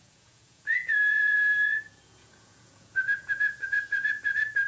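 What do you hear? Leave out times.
A person whistling one steady high note.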